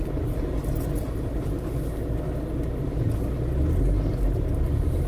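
Steady low rumble of a car's engine and running gear heard from inside the cabin as the car idles and edges forward slowly, growing slightly louder about three and a half seconds in.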